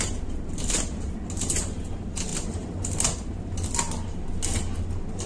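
A kitchen knife slicing through green chillies held in the fingers, a series of short, sharp snips at about two a second.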